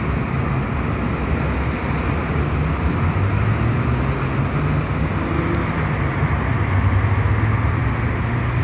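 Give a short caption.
Steady rumble of motor traffic, with a low engine hum that slowly rises and falls in pitch.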